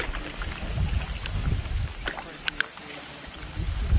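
Canoe being paddled along a river: water sounds from the paddle strokes with a few sharp clicks in the middle, over an uneven low rumble of wind on the microphone.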